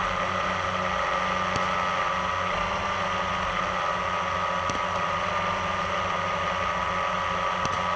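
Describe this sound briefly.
Quadcopter drone's motors and propellers humming steadily, the pitch wavering slightly as it hovers.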